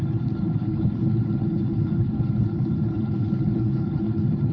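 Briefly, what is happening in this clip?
Inside the cabin of a Boeing 777-200 in flight: its twin Pratt & Whitney PW4000-series turbofan engines drone steadily with rushing air, a steady whine above a deep rumble, unchanging throughout.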